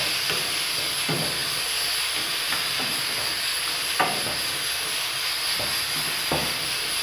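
Chicken cooking in sauce in an aluminium pot on a gas stove, with a steady hiss of steam and sizzle while a spoon stirs it, knocking against the pot now and then, most sharply about halfway through.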